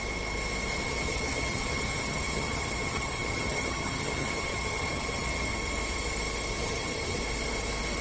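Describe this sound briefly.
Steady drone of running machinery with a constant high whine, unchanging throughout.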